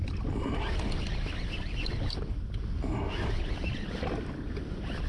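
Wind buffeting the microphone as a steady low rumble, with sea water lapping and splashing against a small boat.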